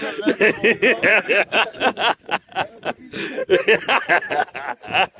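Men laughing heartily in a long run of rapid, evenly repeated 'ha-ha' pulses, with a short break midway.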